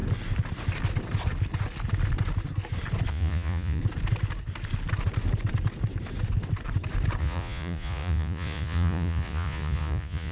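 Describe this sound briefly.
Downhill mountain bike descending a rocky, loose trail at speed: a continuous fast clatter and rattle of tyres, frame and suspension hammering over rocks and gravel.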